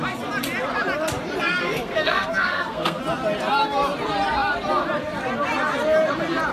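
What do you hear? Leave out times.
Several voices of football players and onlookers calling out and chattering at once, overlapping one another.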